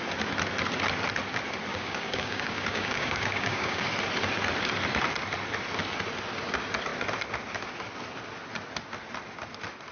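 HO scale model freight train rolling past on sectional track: the cars' wheels click irregularly over the rail joints over a steady whir. The sound fades away over the last few seconds as the end of the train passes.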